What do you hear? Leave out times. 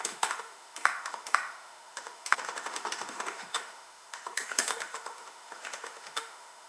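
Typing on a mechanical keyboard: runs of quick keystroke clacks, likened to the sound of bubbling stew.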